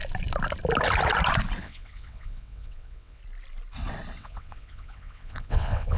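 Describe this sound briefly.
Underwater sound picked up by a diver's camera: sloshing and gurgling water with swells of low rumbling and hissy bubbling bursts, and a few sharp clicks.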